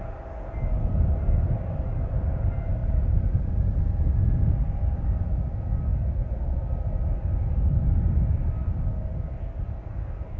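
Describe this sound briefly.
Steady airport apron noise around a parked Boeing 767: a low, wavering rumble with faint steady whining tones above it.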